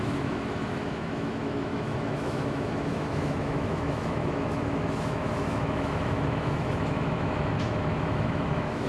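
An engine running steadily at an even pitch, a constant mechanical hum.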